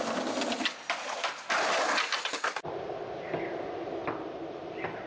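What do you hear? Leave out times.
Skateboard wheels rolling on concrete, broken by sharp clacks and slaps of the board hitting the ground, over several cut-together attempts at a trick.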